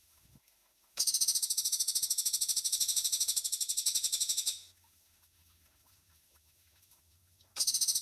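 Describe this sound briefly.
Belalang kecek katydid (bush cricket) stridulating: a fast, buzzing, high trill at a steady pitch.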